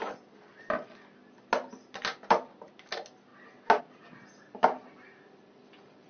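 Wooden blocks and plastic quick-release clamps being handled and knocked against a wooden workbench: about ten irregular sharp knocks and clacks.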